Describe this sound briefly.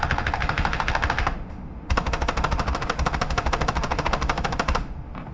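Typing on an IBM Model M64, a Model M terminal keyboard cut down to 60% with its original buckling-spring switches and keycaps.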